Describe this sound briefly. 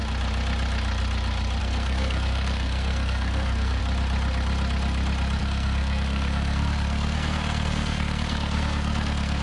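Engine of a small handlebar-steered off-road vehicle running steadily while riding along a forest track, a constant low drone.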